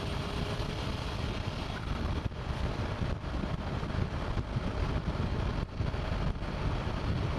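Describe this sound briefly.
Turbocharged car driven at road speed, its engine and exhaust running steadily under a dense rush of wind and road noise on a hood-mounted microphone.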